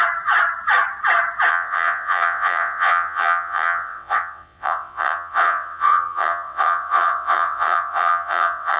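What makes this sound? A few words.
turkey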